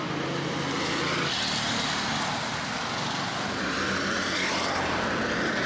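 Road traffic on a town street: engines running and tyre noise, with vehicles passing, the loudest going by about four to five seconds in.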